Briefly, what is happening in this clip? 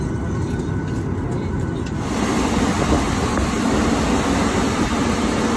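Cabin noise of a Boeing 737-800 taxiing: the CFM56 engines' steady low rumble heard through the fuselage, with faint scattered clicks.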